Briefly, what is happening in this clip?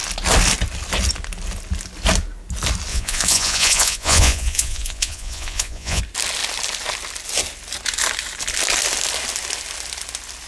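Foam-bead (floam) slime crunching and crackling as hands squeeze, press and knead it, with irregular sharp crackles and dull thuds.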